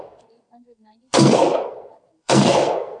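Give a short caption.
AR-15 rifle with a 16-inch barrel firing 5.56 Norma 62-grain rounds one shot at a time.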